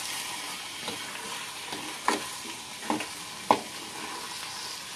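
Butter sizzling in a metal pot as it finishes clarifying into ghee, with moringa and betel leaves frying in it. A spoon stirs it, knocking against the pot a few times.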